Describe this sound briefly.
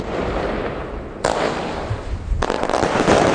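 Wolff Shanghai and BonFireworks Misterio firework cakes, chain-fused, firing shot after shot.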